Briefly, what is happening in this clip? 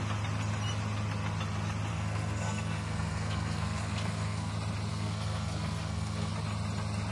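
Komatsu D155A crawler bulldozer's diesel engine running steadily as the machine works and moves away.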